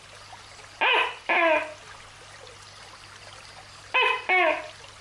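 Tokay gecko calling "to-kay" twice, about three seconds apart, each call two loud syllables falling in pitch, over a faint steady hiss.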